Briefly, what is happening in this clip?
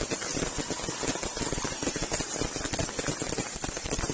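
Fireworks display.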